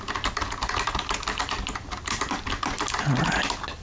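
Computer keyboard typing: fast, irregular keystroke clicks close to the microphone, with a short lull about two seconds in. About three seconds in there is a brief low vocal hum that falls in pitch.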